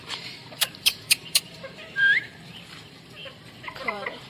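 Chickens in a wire cage calling as fresh green fodder is pushed in: a short rising chirp about two seconds in and a falling squawk near the end. Before that come a few sharp clicks.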